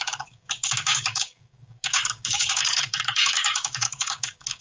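Typing on a computer keyboard in quick flurries of keystrokes, with a short pause about one and a half seconds in, then a longer, faster run of typing.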